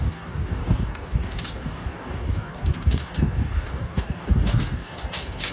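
Scattered metallic clicks and clinks of a torque wrench and socket working the cylinder head nuts of a VW 1600cc air-cooled engine as they are torqued to 7 ft-lb, over low handling thumps, the loudest just before the end.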